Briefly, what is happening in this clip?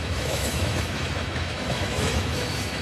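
Covered hopper cars of a BNSF grain train rolling past, a steady rumble of steel wheels on rail.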